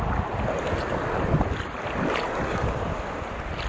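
Choppy seawater sloshing and slapping against an action camera held at the surface, a low, uneven rush with wind on the microphone.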